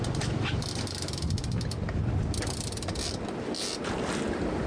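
Fishing reel clicking rapidly as line is wound in against a hooked salmon.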